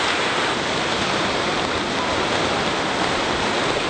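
Ocean surf: waves breaking and washing up the shore, a steady rush.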